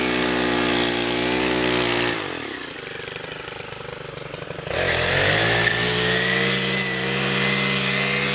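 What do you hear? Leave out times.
Stihl FS90R string trimmer's 4-MIX engine idling.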